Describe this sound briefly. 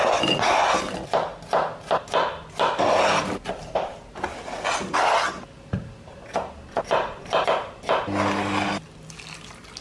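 Knife chopping apple and pear on a chopping board.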